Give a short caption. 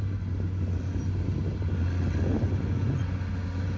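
Diesel engine of heavy earthmoving machinery running steadily with a deep hum.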